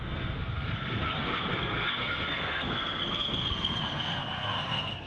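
A-10 Thunderbolt II's twin General Electric TF34 turbofans at takeoff as the jet lifts off and climbs away: a loud high whine that slides slowly down in pitch over a steady rumble.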